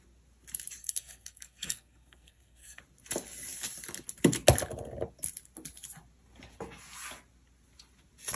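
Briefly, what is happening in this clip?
Paper sticker sheets and a clear plastic zipper bag being handled: intermittent rustling and crinkling of paper and plastic with small clicks, and a few louder crackles.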